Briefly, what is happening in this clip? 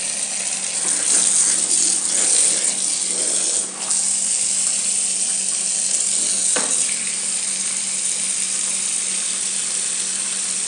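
Water tap running full into a plastic bucket of clothes, a steady rush of water.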